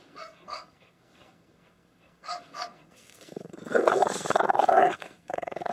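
A pit bull growling as it tugs on a rope. A few short growls come first, then a long, loud growl about three and a half seconds in, and another starts near the end.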